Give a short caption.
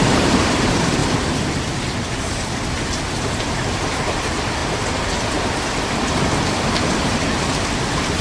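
Ocean waves washing in.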